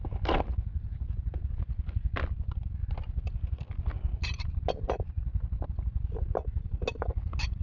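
Scattered light clicks and taps of hands working a rubber football bladder and a pair of large steel scissors on a plastic cutting board, over a low steady rumble.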